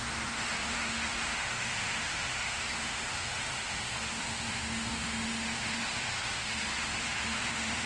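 Fountain spray falling back onto a pond, a steady rain-like splashing of water, with a steady low hum underneath.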